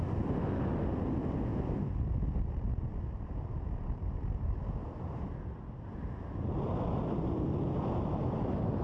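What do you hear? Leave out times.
Wind rushing over a skydiver's camera microphone.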